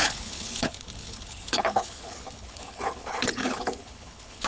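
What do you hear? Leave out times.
Roasted lamb shoulders being handled with metal tools in a wood-fired oven: scattered clinks and knocks of metal on a metal pan, with two longer stretches of scraping, sizzling noise.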